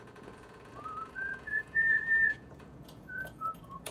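A person whistling a tune in clear, pure notes. The notes rise in steps to a held high note, then shorter notes step down.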